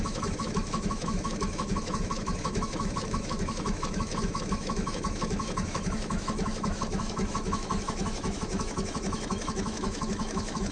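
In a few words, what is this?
stationary engine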